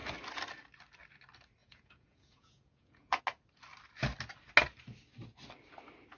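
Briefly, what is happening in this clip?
Handling noises from a plastic toy RC car being turned over and worked by hand on a plastic tarp: scattered clicks and crinkling rustle.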